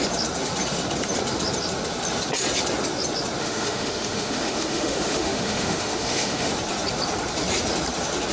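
Steady outdoor background noise with faint, scattered high chirps, likely small birds, and one sharp click about two seconds in, followed by a few fainter ticks.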